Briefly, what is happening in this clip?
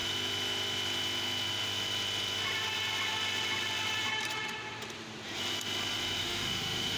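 Industrial buttonhole sewing machine running, a steady mechanical whine as it stitches.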